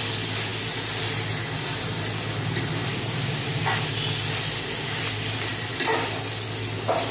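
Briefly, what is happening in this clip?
Minced meat and onions sizzling in a steel kadhai as a perforated steel spoon stirs and scrapes them.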